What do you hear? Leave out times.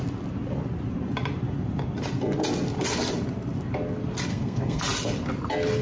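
Wooden spoon scraping and knocking against a stainless steel stockpot as chunks of squash are stirred into thin coconut milk: irregular scrapes and taps.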